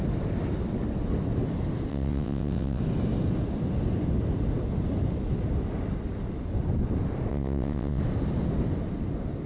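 Ocean surf breaking and washing against a rock ledge, with wind buffeting the microphone. A louder surge comes a little past the middle.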